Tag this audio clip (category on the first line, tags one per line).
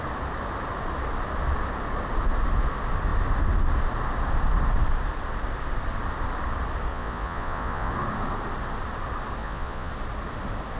Soundscapes > Nature
phenological-recording
soundscape
alice-holt-forest
meadow
nature
natural-soundscape
raspberry-pi
field-recording